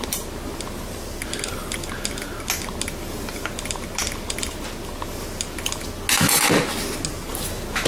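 Small clicks and light knocks of a dial indicator being handled in a wooden holder while its set screw is tightened with a screwdriver. A short rapid clatter of clicks about six seconds in is the loudest part.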